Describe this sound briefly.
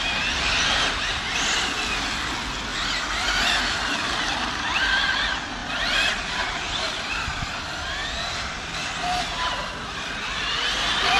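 Electric RC cars' brushless motors whining, the pitch sweeping up and down again and again as the cars accelerate and slow, with several sweeps overlapping.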